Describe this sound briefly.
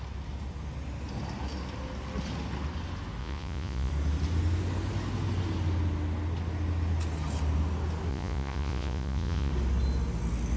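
Road traffic passing close by.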